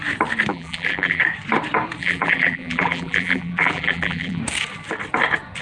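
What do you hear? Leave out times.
Stone pestle (ulekan) crushing and grinding fried chilies and shallots on a stone mortar (cobek).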